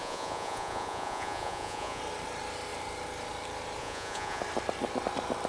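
A steady mechanical hum with several tones, like an engine running. From about four and a half seconds in, a rapid, even clicking joins it, roughly seven clicks a second.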